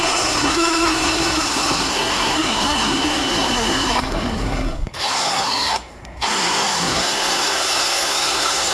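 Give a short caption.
Cordless drill driving a 3D-printed lobe water pump, its motor whining steadily at speed. It stops briefly several times and restarts, the pitch rising each time it spins back up.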